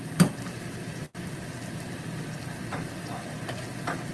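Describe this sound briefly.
Ginisang kamatis sizzling faintly in a nonstick frying pan on an electric burner that has just been switched off, over a steady low hum.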